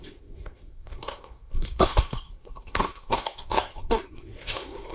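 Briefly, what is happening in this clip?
Close-miked chewing of soy-sauce-marinated raw crab (ganjang gejang): a dense run of crisp crunches and cracks as the crab, shell included, is bitten and chewed.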